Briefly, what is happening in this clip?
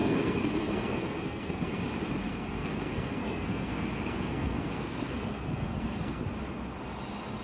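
Taiwan Railway E300-series electric locomotive passing slowly at close range on a sharp curve.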